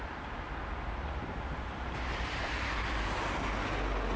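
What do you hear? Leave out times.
Road traffic on a city street: car engines and tyre noise swelling and fading as vehicles pass, over a steady low rumble.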